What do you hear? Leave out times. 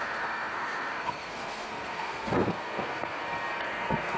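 Emirates Boeing 777 on its takeoff roll, its jet engines a steady rumble that slowly grows louder as it accelerates and lifts off.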